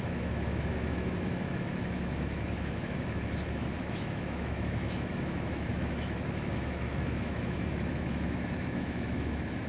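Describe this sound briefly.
Steady low rumble of a passenger river boat's engine under way, with the wash of the water, heard from the open top deck.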